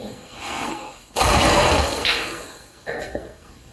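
Horse snorting: one loud, noisy blow of air through the nostrils starts suddenly about one and a half seconds in and fades within about a second. Fainter breathy sounds come just before and after it.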